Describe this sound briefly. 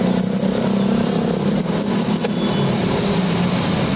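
Dense road traffic in a slow jam: many motor scooter engines and other vehicles running close by, a loud, steady engine drone.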